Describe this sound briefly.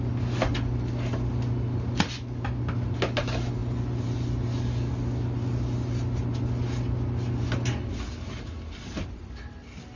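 Vacuum cleaner running with a steady hum while its hose wand knocks and scrapes along wooden shelf boards.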